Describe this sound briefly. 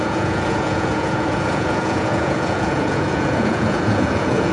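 Steady machinery hum, a motor running without change, with several steady tones over a rushing noise.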